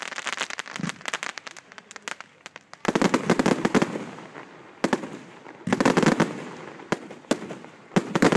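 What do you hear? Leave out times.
Fireworks display: aerial shells bursting in rapid bangs and crackles.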